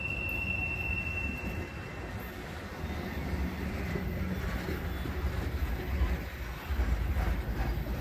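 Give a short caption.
Flatcars of a trailer-on-flatcar intermodal freight train rolling past, a steady rumble with clatter and knocks from the wheels on the rail.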